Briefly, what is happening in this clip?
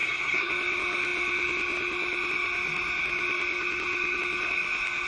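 Window-cleaning robot's vacuum suction motor running with a steady whine, the suction that holds the robot on the vertical glass while it moves across the pane.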